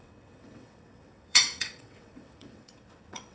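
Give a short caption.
Scattered light clinks and knocks of household objects being handled.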